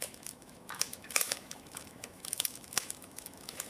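Dry firewood crackling and popping as it burns in a fire pit: irregular sharp pops several times a second, the loudest about one and a half seconds in and again near three seconds.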